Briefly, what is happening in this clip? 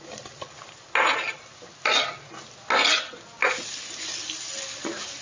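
Chopped ginger and garlic sizzling in hot oil in a kadai.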